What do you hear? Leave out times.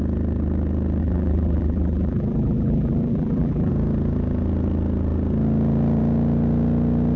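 Triumph Scrambler 1200 XC's 1200 cc parallel-twin engine pulling under way.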